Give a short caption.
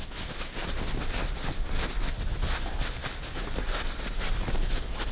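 Nylon shell of a Helsport Rago Spring down sleeping bag rustling and scrunching as it is stuffed by hand into its stuff sack, in an uneven run of short rustles.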